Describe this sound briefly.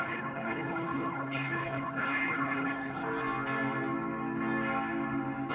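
Several large church bells ringing together in a continuous peal, their strikes overlapping and the tones hanging on between them.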